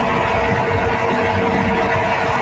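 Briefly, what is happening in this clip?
A steady mechanical hum with a faint hiss, unchanging throughout.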